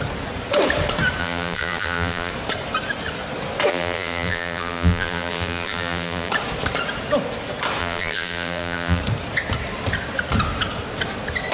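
Badminton rally: sharp racket strikes on the shuttlecock at irregular intervals, mixed with short squeaks of court shoes on the hall floor.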